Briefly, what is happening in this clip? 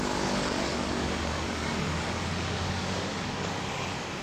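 Road traffic running steadily by on a city street.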